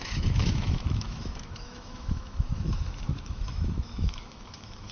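Mobo Shift recumbent tricycle rolling past on pavement and away: uneven low rumbling in gusts, with scattered light clicks and rattles.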